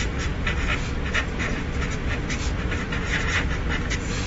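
Felt-tip marker writing on paper: a faint run of short, quick pen strokes, several a second, as letters are drawn.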